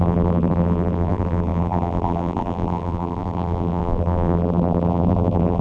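Steady, muffled low rumble of traffic on the bridge overhead.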